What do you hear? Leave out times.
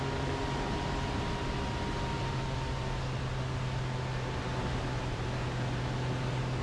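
Bass boat's outboard motor running steadily at speed, with a constant rush of wind and water over the hull.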